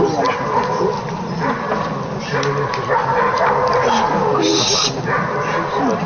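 A Beauceron making soft whines and yips. There is a brief rustle just before the end.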